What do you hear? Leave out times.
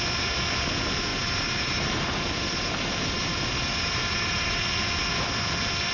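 Electric motor and propeller of a HobbyZone Aeroscout RC plane in flight, recorded from a camera on the plane: a steady whine of several tones over heavy wind rush on the microphone.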